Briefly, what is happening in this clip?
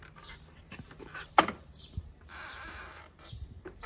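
Hollow PVC fence parts knocking, clicking and rubbing against each other as a middle rail is fitted down over the pickets.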